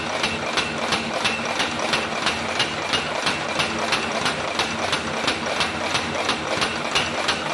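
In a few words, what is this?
power hammer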